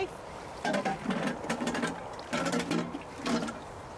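Indistinct voices talking in short bursts, with a few sharp clicks among them.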